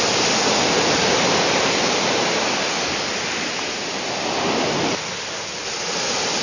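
Small waves breaking and washing up a beach, a steady rushing surf that stops abruptly near the end.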